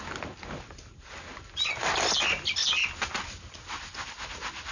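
Granular wheat bran pouring from a sack into a plastic tub: a dry rushing hiss of grains that grows louder about two seconds in, then eases. Birds chirp briefly alongside.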